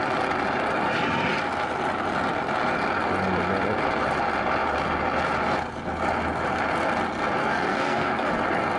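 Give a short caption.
Oxy-fuel brazing torch hissing steadily as brass rod is melted onto a steam engine piston to build up low spots.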